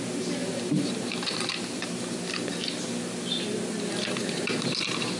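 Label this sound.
toy train handling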